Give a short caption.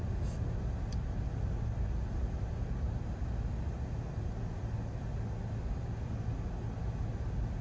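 Steady low rumble of a car's road and tyre noise heard inside the cabin, as it drives over a snow- and ice-packed street.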